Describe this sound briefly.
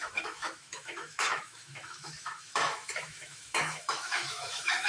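Metal spatula scraping and clinking against a stainless steel kadai as thick semolina and wheat-flour halwa is stirred, in quick irregular strokes.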